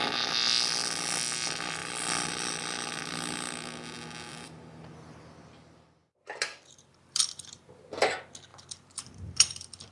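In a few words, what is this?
welding arc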